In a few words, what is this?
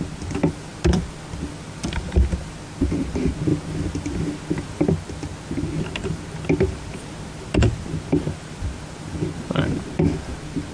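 computer mouse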